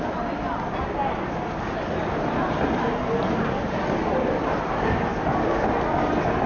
Zuoying District - soundwalk
walking in the Sunset Market, Sony ECM-MS907, Sony Hi-MD MZ-RH1